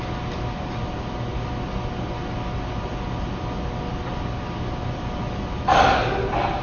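Room tone of a quiet hall: a steady low hum with faint steady tones, and no piano playing yet. About five and a half seconds in, a short loud noisy sound.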